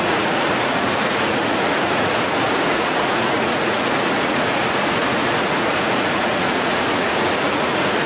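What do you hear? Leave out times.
Loud, steady rush of big whitewater river rapids, an even wash of water noise with no breaks.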